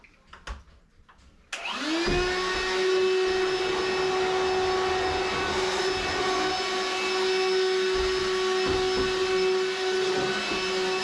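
An electric motor switches on about one and a half seconds in, spins up quickly and runs steadily with a constant whine over a hiss, like a vacuum-type machine.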